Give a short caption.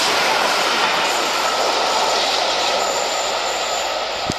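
A1 Pacific steam locomotive 60163 Tornado and its support coach passing through the station.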